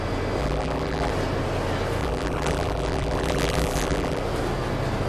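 Steady drone of running machinery with a low hum, unchanging in level.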